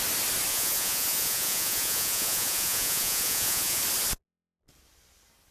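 Loud, steady static hiss across the whole range, like a recording fault, that cuts off suddenly about four seconds in, leaving only faint background hiss.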